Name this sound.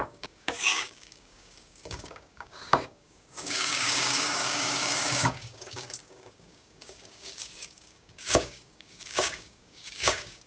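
knife chopping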